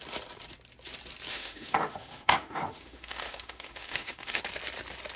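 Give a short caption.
Brown kraft paper wrapping crinkling, crumpling and tearing as parts are unwrapped by hand, with a few sharper clicks.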